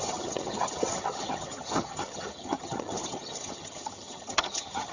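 A big black dog and a black puppy moving about together on dry ground, with a few short scuffs and clicks scattered through.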